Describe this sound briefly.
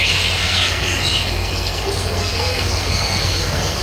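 Mixed birdsong from several small birds chirping and calling.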